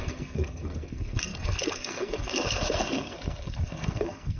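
Water splashing and sloshing in irregular bursts as a hooked bull redfish (red drum) thrashes at the surface beside the boat.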